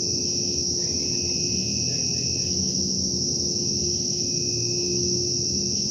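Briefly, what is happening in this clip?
Steady low hum and rumble of industrial production machinery under a continuous high-pitched whine.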